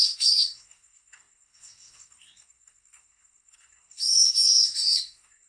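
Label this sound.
prinia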